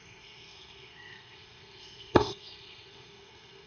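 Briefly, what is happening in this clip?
Sharp clicks and knocks of light craft pieces being handled and set down on a small popsicle-stick model trailer.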